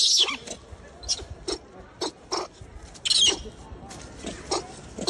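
Rhesus macaques making a string of short calls, with louder noisy bursts at the start and again about three seconds in.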